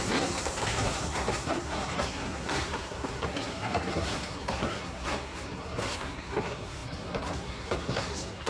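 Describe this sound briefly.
Steam locomotive and wooden-bodied passenger coaches rolling slowly past across a steel truss railroad bridge, the wheels clattering over the rail joints in a steady run of sharp irregular clicks and knocks over a low rumble.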